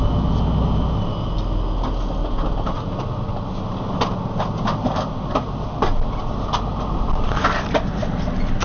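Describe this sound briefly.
Mercedes-Benz Citaro C2 city bus's diesel engine idling at a stop.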